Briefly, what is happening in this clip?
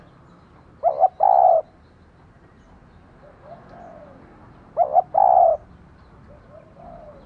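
Spotted dove cooing.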